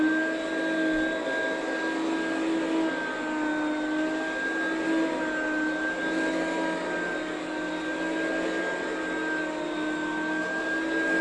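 Oreck XL two-speed upright vacuum cleaner running steadily over a rug, its motor giving a steady whine that wavers slightly in pitch.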